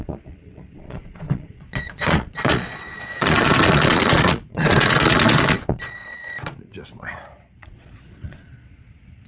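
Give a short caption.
Cordless drill/driver running to back out the square-head screws holding the door's hanging hardware.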